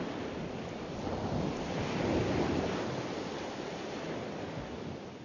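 Ocean surf washing onto a sandy beach, with wind on the microphone; the wash swells twice, then fades away near the end.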